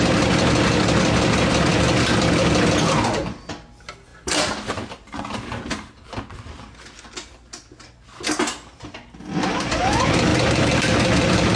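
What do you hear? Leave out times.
Sewing machine stitching leather, running steadily.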